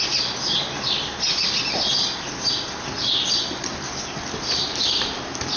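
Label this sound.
bird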